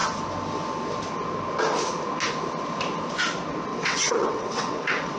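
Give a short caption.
Drywall knife clicking and scraping against a metal mud pan and across a drywall seam as joint compound is loaded and spread: an irregular string of short, sharp scrapes and taps.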